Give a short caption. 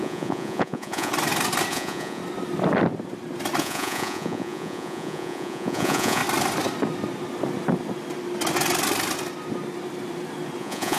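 A British Rail Class 37 diesel locomotive's engine running just after a cold start.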